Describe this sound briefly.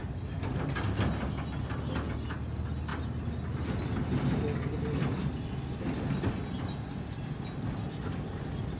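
Motorcycle engine running while riding over a rough, rutted dirt track, with clattering knocks and rattles from the bumps.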